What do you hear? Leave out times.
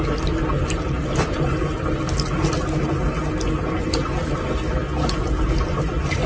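Water running steadily from a tap and splashing over a cat's head into the sink, with a few small ticks and drips.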